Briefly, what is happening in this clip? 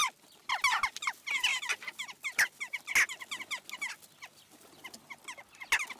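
A flock of western jackdaws calling all at once.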